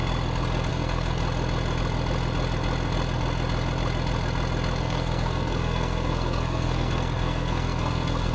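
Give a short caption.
John Deere 4640 tractor's six-cylinder diesel engine idling steadily, heard from inside the cab.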